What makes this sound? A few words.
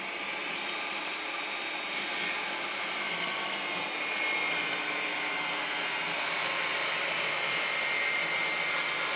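table saw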